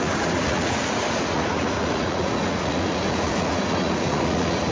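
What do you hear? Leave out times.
A long freight train of tank cars and boxcars rolls past at speed, its wheels making a steady rushing rumble on the rails.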